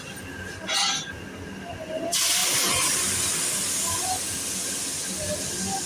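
Ground onion paste poured into a hot, dry metal kadai. About one and a half seconds in it hits the pan with a sudden loud sizzle that settles into a steady hiss as the paste's water boils off. Two short knocks come before it.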